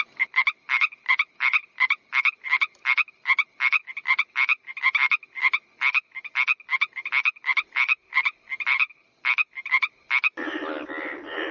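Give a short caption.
Frog croaking.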